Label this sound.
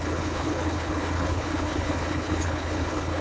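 truck engine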